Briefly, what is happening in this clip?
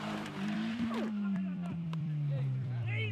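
Rally car engines revving hard in rising and falling bursts.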